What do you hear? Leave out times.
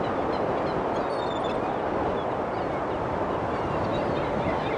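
Steady rushing wind ambience with faint, scattered bird chirps.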